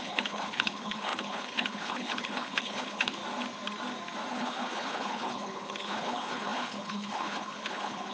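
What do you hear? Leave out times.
Servo motors on a CNC router gantry, driven by GeckoDrive G320X servo drives, whining quietly as the machine jogs: short tones that shift pitch as each move starts and stops, over a steady low hum.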